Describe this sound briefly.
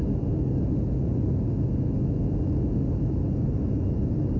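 Steady low drone of a light aircraft's engine and propeller heard from inside the cabin, with a faint high whine above it.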